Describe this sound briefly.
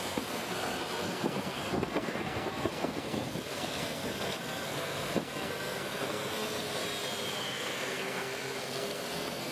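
Small motorcycle engine running on hydrogen fed through a hand valve instead of the throttle, its pitch rising and falling as the bike is ridden.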